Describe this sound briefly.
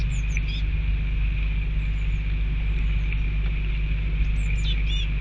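Blue tits calling.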